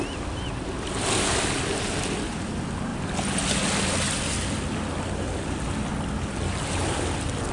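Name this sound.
waves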